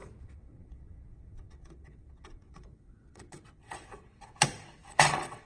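Light scattered clicks of tools and wood being handled on a workbench, with two sharp knocks close together a little over halfway through.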